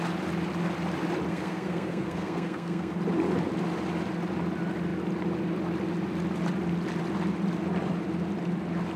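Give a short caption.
Motorboat engine running at a steady pitch, with the rush of waves and water around the hull.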